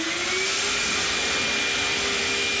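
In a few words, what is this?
CNC router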